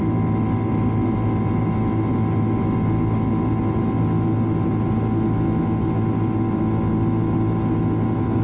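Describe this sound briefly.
Boeing 767 turbofan engine heard from inside the cabin at climb power: a steady drone with several constant tones over a rushing noise of engine and airflow.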